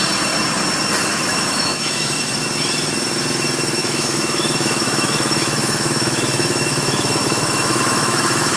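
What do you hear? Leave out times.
Forest ambience: a steady high-pitched hum and a low background rumble.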